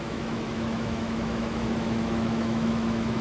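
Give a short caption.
Steady hum and hiss of a subway platform.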